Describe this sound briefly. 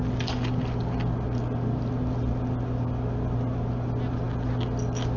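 A steady low hum, with a few faint clicks and taps from small metal jewelry being handled.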